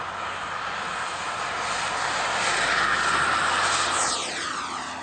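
Swiwin 80 turbine of a model T-33 jet running at high power as the jet rolls down the runway toward and past the listener. The rush of jet noise builds to its loudest a little past halfway, then a high whine falls steadily in pitch as it goes by.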